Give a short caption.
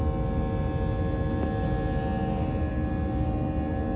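Jet airliner's turbofan engines heard from inside the cabin at a window seat near the engine during the climb after takeoff: a steady, loud drone with several steady humming tones over it.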